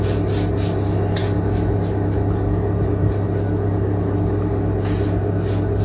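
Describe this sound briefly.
Steady low electrical hum from a running kitchen appliance. Over it come light, rhythmic swishes of a silicone pastry brush spreading oil over rolled-out samosa dough, in short runs.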